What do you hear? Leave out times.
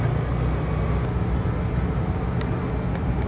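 Steady low mechanical hum under a noisy background.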